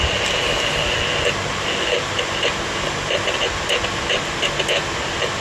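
Homemade Tesla-coil driver and resonator setup running under load: a faint steady high-pitched whine with scattered irregular clicks and crackles.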